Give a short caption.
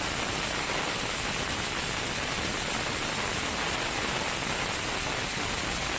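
Steady, loud hiss of steam from a Prestige aluminium pressure cooker building pressure on the stove before its whistle.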